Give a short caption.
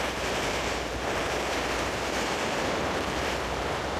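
Sea waves washing against the rocks of a breakwater.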